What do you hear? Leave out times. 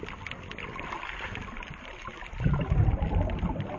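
Muffled underwater sound from a camera held below the surface while snorkelling: water sloshing and bubbling, with irregular low thumps.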